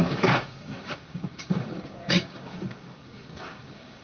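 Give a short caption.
Pallet-wood boards knocked and set down on a wooden workbench top.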